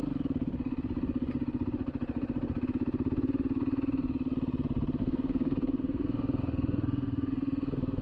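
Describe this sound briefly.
Dirt bike engine running under the rider at trail speed.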